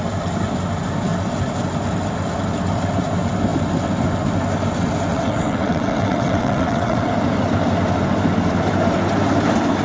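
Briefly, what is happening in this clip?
World Star mini combine harvester running as it cuts and threshes rice.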